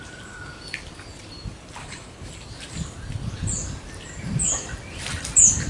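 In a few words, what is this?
bird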